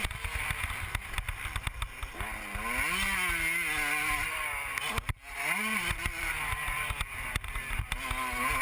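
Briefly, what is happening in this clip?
Motocross bike engine being ridden hard, its pitch climbing again and again as it revs up through the gears and easing off between. Heavy wind buffeting and rumble on the microphone throughout.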